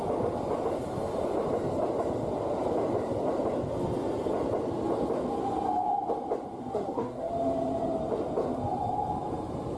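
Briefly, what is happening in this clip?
Keikyu electric train running, with steady wheel and rail noise.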